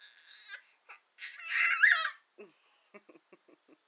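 A six-month-old baby squealing in a high pitch, the loudest squeal about two seconds in, followed by a quick run of short, lower sounds near the end.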